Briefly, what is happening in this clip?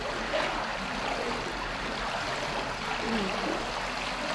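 Steady running water trickling and splashing into a zoo pool from an inlet pipe.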